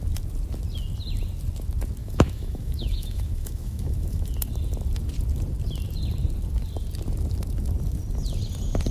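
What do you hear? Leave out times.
Wood embers burning, crackling with scattered sharp pops over a steady low rumble. Three pops stand out.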